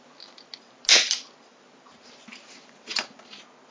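Sharp clacks of small metal tools handled on a workbench: a loud double clack about a second in, then a softer pair of clicks about three seconds in.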